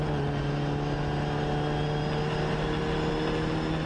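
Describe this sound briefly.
Fun Cup race car's engine heard from inside the cockpit, pulling hard through the gears. The revs climb steadily in long pulls, broken by three upshifts.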